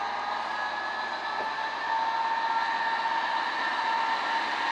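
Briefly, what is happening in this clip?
ČD class 854 diesel railcar pulling away from a standstill. Its engine and transmission give a whine of several tones that rises slowly in pitch and grows louder as it accelerates past.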